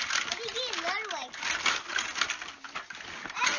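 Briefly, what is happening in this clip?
Young children's wordless voices, short calls and babble, over the clatter and rustle of large plastic toy building blocks being handled.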